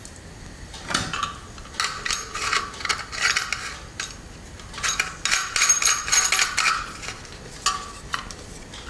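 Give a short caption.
Stainless-steel sev press (hand-held sev maker) being assembled: its perforated disc fitted into the metal cylinder and the parts turned and handled, giving irregular metallic clinks, scrapes and rattles.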